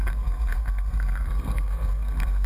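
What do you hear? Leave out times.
Wind buffeting the microphone of a camera mounted on a moving road bike: a steady, loud low rumble.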